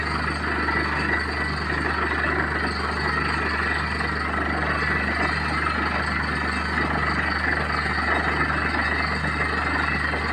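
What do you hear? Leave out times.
Borewell drilling rig running steadily, its engine and compressor droning as water and air gush out of the bore around the drill rod.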